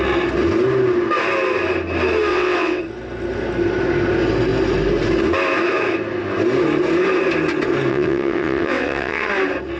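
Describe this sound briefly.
Banger race car's engine heard from inside the stripped cabin, revving up and falling back again and again, with scattered knocks and clatter of metal throughout.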